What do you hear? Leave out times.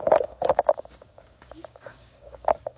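Phone being picked up and carried, its microphone rubbed and knocked by fingers.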